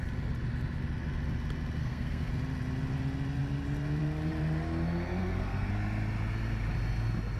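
BMW S1000R's inline-four engine running in second gear, its pitch rising steadily as the bike accelerates out of a hairpin, then holding steady.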